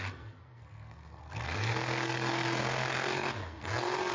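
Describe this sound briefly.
Monster truck engine revving hard in repeated bursts, its pitch climbing and dropping with each blip.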